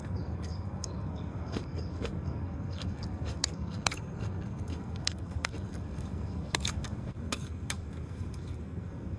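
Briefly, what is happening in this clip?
Eating utensil clicking and clinking against a plate.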